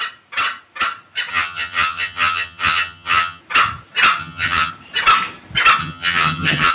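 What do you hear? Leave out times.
Green junglefowl, male and female, kekking.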